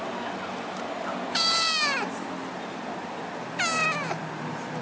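A kitten meowing twice, about two seconds apart: two short, high mews that each drop in pitch.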